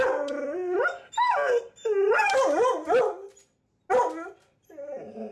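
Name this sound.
dog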